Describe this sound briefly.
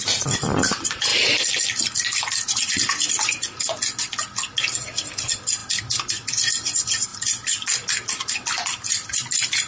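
A metal fork beating a raw egg on a china plate: quick, steady strokes.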